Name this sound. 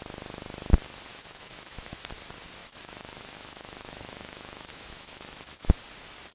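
film noise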